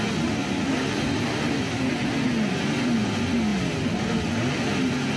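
Many motorcycle engines running together, several being revved at once, their pitches rising and falling over one another.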